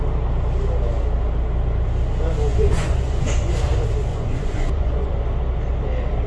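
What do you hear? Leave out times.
Alexander Dennis Enviro500 double-deck bus heard from on board, its engine and drivetrain running in traffic with a steady low rumble.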